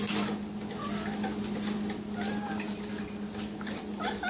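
Domestic cats meowing faintly a few times, short calls near the middle and again near the end, over a steady low hum. A sharp click sounds about a third of half a second in.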